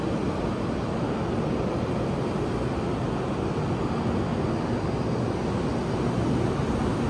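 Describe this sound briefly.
Taiwan High Speed Rail 700T train running slowly along the station platform, a steady, even rolling and running noise from its wheels and traction equipment.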